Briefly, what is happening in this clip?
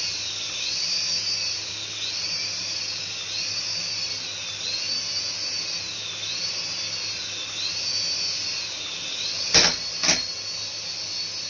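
Small electric rotor motors of a toy RC coaxial helicopter whining steadily while it hovers.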